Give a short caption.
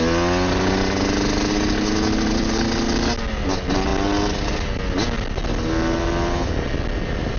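Yamaha YZ250's single-cylinder two-stroke engine being ridden.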